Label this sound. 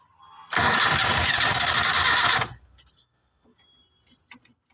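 car engine starter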